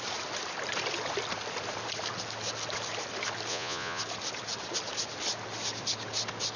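Outdoor ambience beside a brook: a soft trickle of water, with scattered small clicks and rustles that come more often near the end, and a low steady hum from about half a second in.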